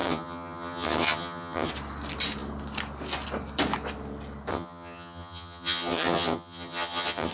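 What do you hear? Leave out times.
Heavy metal handling as a pulled engine is moved on a shop engine hoist and pushed into a pickup bed.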